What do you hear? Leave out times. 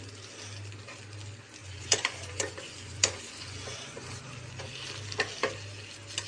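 Masala-stuffed boiled potatoes frying in hot oil in a pan: a steady sizzle with sharp clicks and pops scattered through it.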